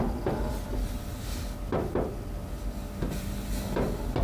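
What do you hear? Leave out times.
Trangia camp cookware being handled: about four pairs of sharp metallic knocks and clinks with brief ringing, over a low steady rumble.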